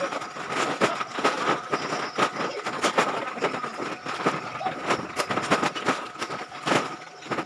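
Sacks of plastic scrap being handled and loaded by hand: dense crinkling and rustling of plastic with many quick sharp knocks, over a faint steady tone.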